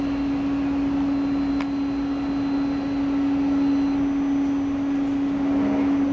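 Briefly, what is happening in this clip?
GE LightSpeed CT scanner humming steadily with fan noise while its patient table is driven back out of the gantry.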